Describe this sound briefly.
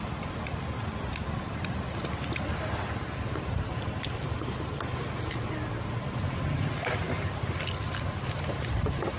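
Steady high insect drone, with scattered small clicks and crackles of an eggshell being peeled by hand.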